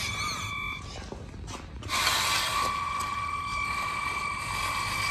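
Electric motors of a radio-controlled Liebherr wheel loader model running with a steady high whine. The whine changes pitch briefly at first, drops out for about a second, then comes back louder as the loader works its bucket into the dirt.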